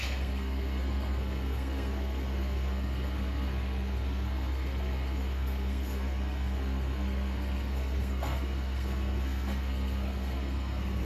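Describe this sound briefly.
Steady low machine hum, like a fan or small motor running continuously.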